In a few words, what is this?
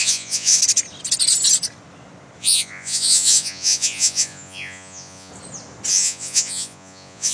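bird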